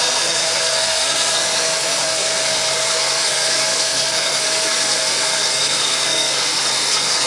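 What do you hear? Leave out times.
1996 Maxum 210 SS boat engine running steadily, heard up close in the open engine compartment, with a steady high-pitched whine over the engine noise.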